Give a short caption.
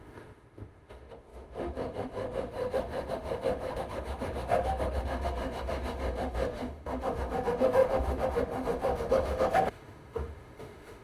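A hacksaw cuts through a cast aluminium fitting clamped in a steel vise.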